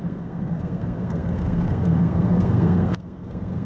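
Engine and road noise of a moving car heard from inside the cabin: a steady low hum that builds in loudness, then drops off abruptly a little after three seconds in.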